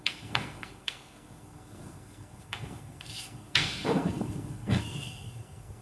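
Chalk tapping and scraping on a chalkboard as a word is written and underlined: a few sharp taps in the first second, then longer strokes, the loudest about four seconds in, and one more knock about five seconds in.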